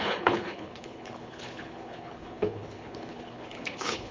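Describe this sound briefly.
A few brief clinks and knocks of chopsticks, plates and drinking glasses on a table while eating and drinking.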